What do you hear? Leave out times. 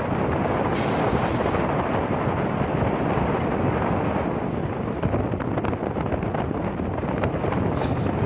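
Strong wind buffeting the microphone at an open window of a moving passenger train, over the train's steady running noise.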